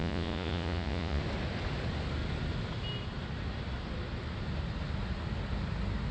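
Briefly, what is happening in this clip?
Steady hiss of heavy monsoon rain mixed with traffic on a wet, flooded road: tyres swishing through water and engines running.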